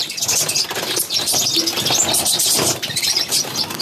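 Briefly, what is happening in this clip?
Budgerigars chirping and chattering nonstop in a busy, high-pitched twitter, with scattered short clicks.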